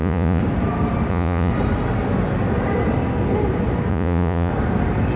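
Aircraft engine noise: a steady, loud rumble that holds even throughout.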